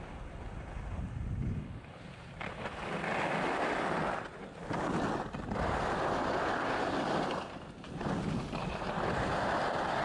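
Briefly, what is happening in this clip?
Skis sliding and scraping over packed snow, with wind rumbling on the microphone.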